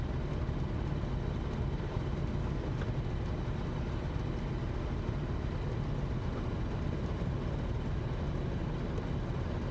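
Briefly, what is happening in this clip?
Small single-engine propeller aircraft's engine running steadily, heard from inside the cockpit.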